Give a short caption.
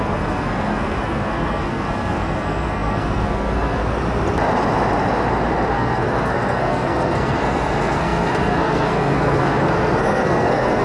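Diesel engines of heavy earthmoving machinery, a dump truck and a wheel loader, running steadily under load, with sudden changes in the sound where one clip cuts to the next.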